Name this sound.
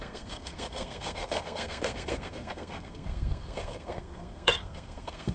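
bread knife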